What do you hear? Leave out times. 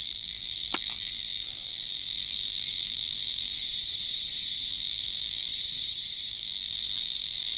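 Dense insect chorus.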